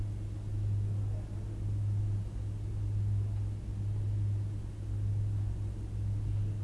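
A steady low hum in the recording's background, gently swelling and fading in level every second or so, with nothing else heard.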